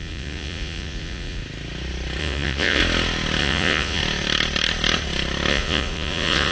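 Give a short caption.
A utility ATV's engine runs steadily at trail speed.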